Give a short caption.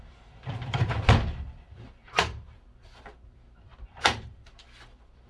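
An old wooden trunk being handled and shut.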